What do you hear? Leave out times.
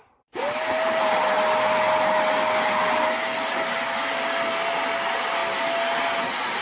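Portable carpet extractor's suction motor starting up with a rising whine and running steadily as its hand tool is worked over a car floor mat, shampooing the carpet.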